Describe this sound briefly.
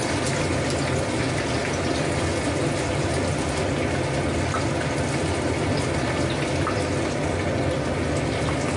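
Oil sizzling steadily as banana turon fry in a pan, with a few faint small pops.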